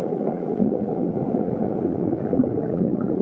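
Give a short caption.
Steady low rumbling noise, even and without any tune or beat.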